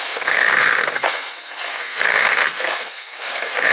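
Perforated plastic drain pipe dragged hand over hand across plastic sheeting, scraping and rustling in three pulls about one and a half seconds apart.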